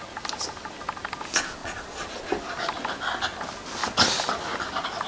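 Two Puli dogs play-wrestling on a shaggy rug: scuffling and rustling of fur with scattered light clicks, and two louder brief bursts of scuffling, about one and a half seconds in and about four seconds in.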